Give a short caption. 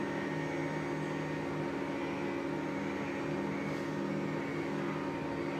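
Electric TV lift motor running steadily as it lowers the TV mount down into a bookcase cabinet, a steady hum.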